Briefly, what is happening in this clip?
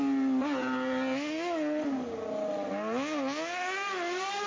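Kartcross buggies' high-revving engines driven hard along a stage, the pitch climbing and dropping with throttle and gear changes. There are two passages.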